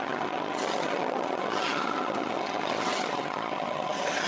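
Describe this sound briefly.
Hockey goalie's skate blades scraping the ice and his pads thudding down as he moves around the crease.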